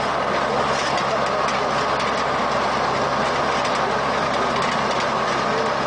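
Tractor engine running steadily under load while its PTO-driven Breviglieri MekFarmer 120 power harrow churns through dry, cloddy soil, with a constant mechanical din and occasional faint clatter.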